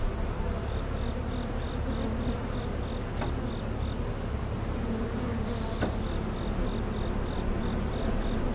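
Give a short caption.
Dense, steady buzzing of many honeybees stirred up around their hives, over a low rumble.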